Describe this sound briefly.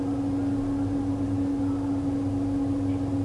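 Steady electrical hum with one constant held tone and a faint hiss beneath it, unchanging throughout.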